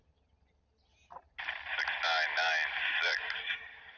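A voice coming over a railroad scanner radio: about one and a half seconds in, the squelch opens with a hiss and a thin, tinny transmission of speech follows.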